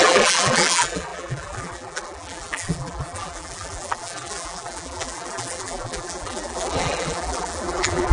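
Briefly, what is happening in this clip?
A Winchester SXP pump-action shotgun firing 36-gram number 4 cartridges in a rapid string.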